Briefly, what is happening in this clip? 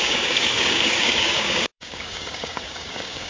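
Marinated chicken pieces deep-frying in hot oil in a kadai: a steady sizzle that stops and restarts abruptly several times at different loudness.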